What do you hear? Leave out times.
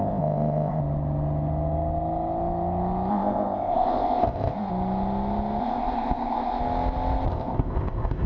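BMW 640i's turbocharged straight-six through an M Performance exhaust, heard close at the rear while driving. The note climbs in pitch several times as the car accelerates and drops back suddenly at each upshift, over steady wind and road rumble.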